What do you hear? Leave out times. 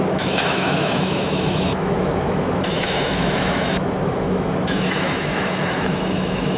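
TIG welding arc on stainless steel.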